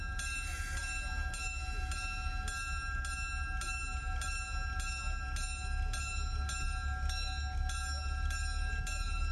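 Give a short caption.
Diesel switcher locomotive USA 7751 gives a short horn blast.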